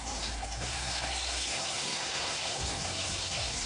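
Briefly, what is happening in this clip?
Bread slices soaked in an egg-and-milk batter sizzling and crackling as they deep-fry in hot oil in a pot, with a steady hiss and many small pops.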